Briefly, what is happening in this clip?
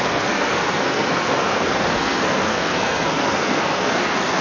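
Flood-swollen creek rushing in whitewater: a loud, steady rush of water.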